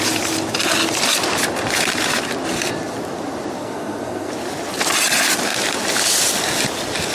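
Sharp clicks and crackles from a stick lighter being worked and paper and plastic being handled at an open microwave, followed by two short bursts of rustling hiss near the end.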